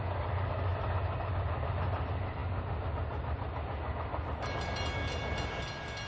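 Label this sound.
train horn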